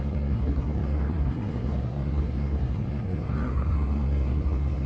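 Steady low outdoor rumble with an even background hiss, of the kind left by distant traffic or wind, with no distinct event.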